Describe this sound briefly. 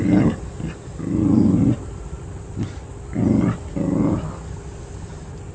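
A dog growling in four short bursts, the first the longest.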